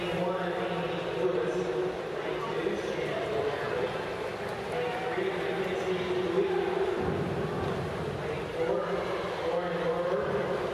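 Crowd of teammates and spectators shouting and cheering on racing swimmers, many voices overlapping in a steady din.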